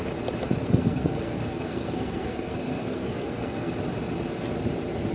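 Steady low hum and rumble of running air-conditioning machinery, with a few light clicks near the end.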